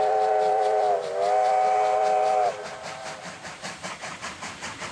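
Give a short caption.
Victorian Railways R class steam locomotives hauling a train of carriages past at close range, with steady running noise from steam, wheels and rail.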